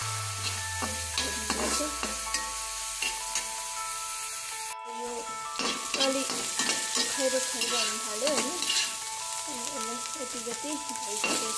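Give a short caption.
Chopped vegetables sizzling in hot oil in an iron kadhai while a perforated steel spatula stirs them, scraping and knocking against the pan again and again.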